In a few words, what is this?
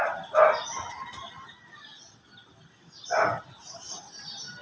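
rooster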